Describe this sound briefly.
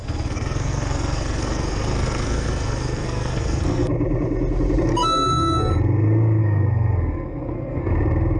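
Kawasaki KLR 650's single-cylinder four-stroke engine revving up and down repeatedly while riding an off-road dirt track, with rough wind and terrain noise.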